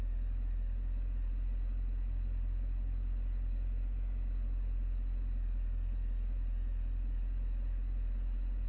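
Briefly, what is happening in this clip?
Car engine idling steadily, heard from inside the cabin, with an even low hum.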